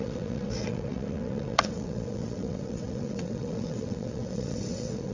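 A steady low hum, with one sharp click about one and a half seconds in and a fainter tick later.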